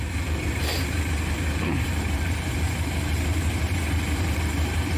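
An engine idling with a steady low hum, and a light click about a second in.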